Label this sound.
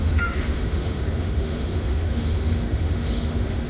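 cat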